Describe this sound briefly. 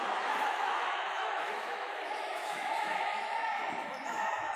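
Futsal match in an echoing sports hall: the ball thudding off feet and floor, a few sneaker squeaks on the court, and players and spectators shouting and chattering.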